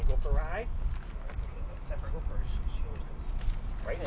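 Light metallic jingling of dog collar and leash hardware while two leashed dogs are handled, over a steady low rumble, with a brief voice sound about half a second in.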